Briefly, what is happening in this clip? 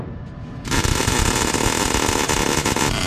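Two sharp hammer knocks on sheet-metal car body.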